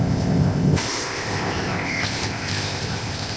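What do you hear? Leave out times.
Mahindra 555 DI tractor's diesel engine labouring as it hauls a loaded trolley through mud, its pitch rising and falling as it revs.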